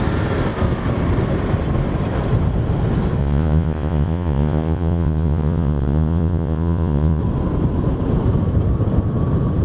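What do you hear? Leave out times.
Steady wind rushing over the microphone over the low, even rumble of a motorbike being ridden along the road.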